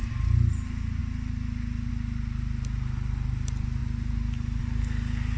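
Volkswagen Golf 7.5 GTI's turbocharged 2.0-litre four-cylinder idling through a full aftermarket turboback exhaust with the catalytic converter and particulate filter removed. A brief low surge in the first second, then a steady idle.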